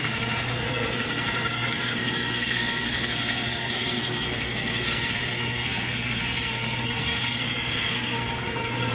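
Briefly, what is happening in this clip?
Bandsaw running and its blade cutting slowly through a thick glued-up block of wood layers: a steady motor hum under a high whine from the cut that shifts slightly in pitch as the piece is turned along the curve.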